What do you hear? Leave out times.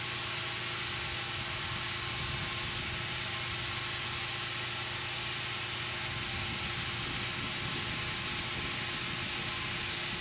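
Compressed air hissing steadily into a Firestone 20.8R38 radial tractor tire as it is inflated, over a steady low hum.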